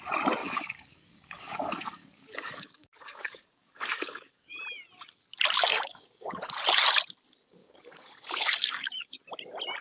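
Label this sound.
water splashing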